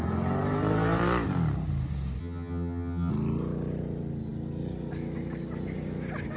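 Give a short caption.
Can-Am ATV engines revving through muddy water, with water splashing from the tires.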